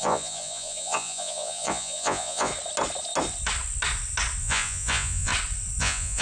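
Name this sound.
hammer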